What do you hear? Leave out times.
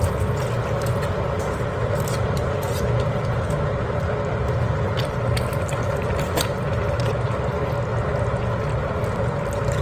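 Beef, onion and tomato stew simmering and crackling in a deep pan, with scattered small ticks over a steady low hum.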